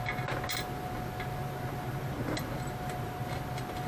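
A few small metal clicks and taps as a mounting bolt is started by hand through the lathe's cast-iron foot and chip pan: a quick cluster in the first second and one more about halfway through. A faint steady hum runs underneath.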